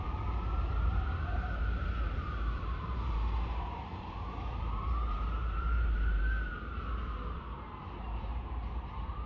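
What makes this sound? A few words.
siren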